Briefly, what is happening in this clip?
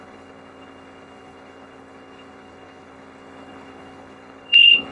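Light aircraft's engine heard through the headset intercom during the takeoff run and climb-out.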